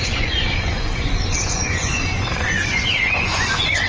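Birds chirping and calling in short, scattered phrases over a steady low rumble.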